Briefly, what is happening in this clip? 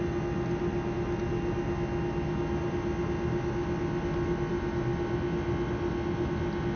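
Loud, steady ship machinery hum with a strong low tone throughout.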